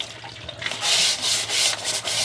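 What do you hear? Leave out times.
Laundry being scrubbed by hand: wet fabric rubbed in bursts of quick strokes, with some water sloshing and small knocks.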